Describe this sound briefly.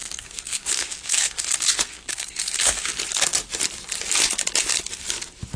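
Foil trading-card pack wrappers being torn open and crinkled by hand, an irregular crackling rustle in bursts.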